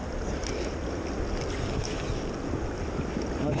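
Steady rush of a flowing river, with wind on the microphone and a couple of faint clicks.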